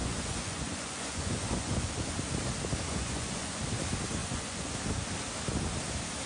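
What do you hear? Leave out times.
Fast-flowing mountain stream rushing steadily over rocks, with irregular low thumps on the microphone.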